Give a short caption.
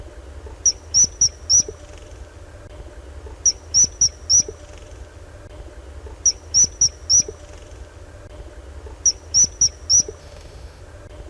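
Common kingfisher calling.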